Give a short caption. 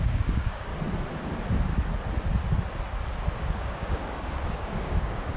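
Wind buffeting the camera microphone over the steady wash of surf breaking on the beach.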